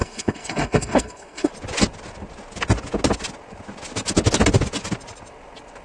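Irregular knocks, taps and rubbing as a leather-upholstered recliner armchair is handled and shifted on a wooden workbench. There is a sharp knock about two seconds in and a denser run of knocks and scraping about four and a half seconds in.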